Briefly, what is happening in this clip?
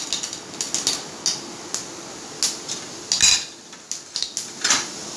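Metal clinks and taps of a spoon against a frying pan and steel spice-box containers.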